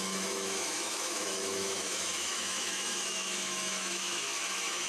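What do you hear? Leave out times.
Angle grinder cutting through the steel wall of a 250-gallon home heating oil tank, running steadily under load.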